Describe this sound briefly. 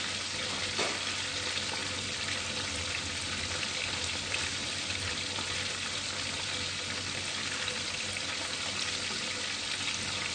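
Oil sizzling steadily as a whole tilapia deep-fries in a pan, with a couple of sharp pops.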